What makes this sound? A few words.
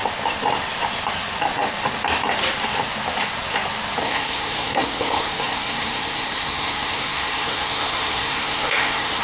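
boiling pot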